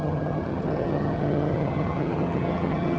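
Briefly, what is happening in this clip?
Yamaha sport motorcycle's engine accelerating hard through the gears.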